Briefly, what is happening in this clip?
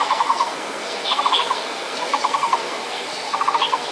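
Taiwan barbet calling.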